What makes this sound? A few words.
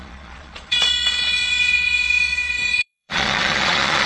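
horn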